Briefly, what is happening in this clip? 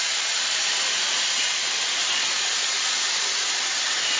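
Steam locomotive venting steam: a steady, loud hiss.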